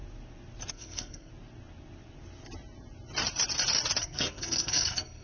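A dense run of rapid sharp clicks and scratches lasting about two seconds, from handling an opened sea urchin's spiny shell over a steel sink, with a few faint ticks about half a second in.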